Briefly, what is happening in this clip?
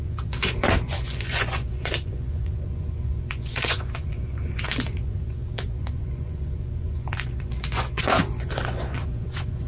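Vinyl LP records in clear plastic outer sleeves being handled and swapped one after another: plastic sleeves crinkling and rustling.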